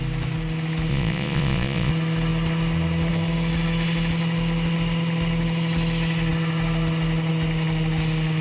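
Honda RC51 sport bike's V-twin engine running at a steady cruise, a constant even drone under the rush of wind and road noise at speed.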